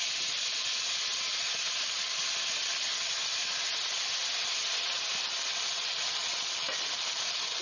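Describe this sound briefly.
Cut vegetables (potato, pumpkin, beans) sizzling loudly in hot oil in a karahi, just tipped in over a spice tempering.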